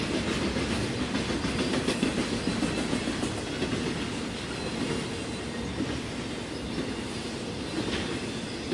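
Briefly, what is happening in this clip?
Trailer-carrying cars of a fast intermodal freight train rolling past: a steady, loud rumble of steel wheels on rail with clickety-clack over the rail joints.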